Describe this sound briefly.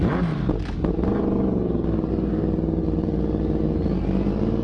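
Yamaha MT-10's crossplane inline-four engine running at low revs. Its pitch creeps slowly upward.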